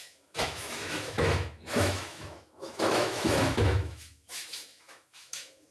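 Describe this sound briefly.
Kitchen cupboard being opened and shut.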